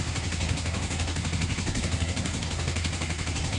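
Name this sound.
band sawmill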